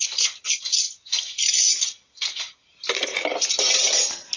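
A quick run of small hard objects clinking and rattling, followed about three seconds in by a denser stretch of clatter and rustling.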